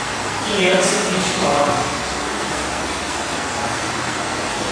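Steady, even hiss of background room noise with a faint low hum, after a man briefly says a number near the start.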